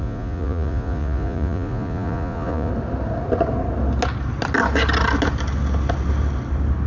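Skateboard on concrete: a steady rolling rumble, then a run of sharp clacks between about three and a half and six seconds in, the loudest about four and a half seconds in, as the board strikes the concrete.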